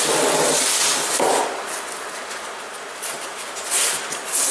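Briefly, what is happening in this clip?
A puppy nosing and pushing at a cardboard box to get treats out of it: the box rustles and scrapes across the floor in irregular bursts, with sharp knocks now and then as it bumps down.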